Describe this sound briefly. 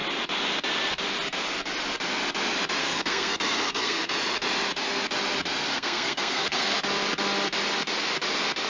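Spirit box (ghost box) radio scanner sweeping through stations.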